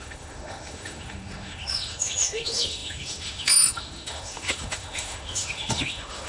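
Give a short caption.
Hand tools working on the bolts of an old cast-iron mortising machine: scattered light metallic clicks and taps of a spanner and Allen key, with birds chirping in the background.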